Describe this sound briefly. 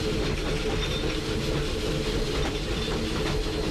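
Copper Range Railroad No. 25 steam locomotive running along the line, heard from the cab: a loud, steady rolling clatter of wheels on track with a continuous rattle of the running gear.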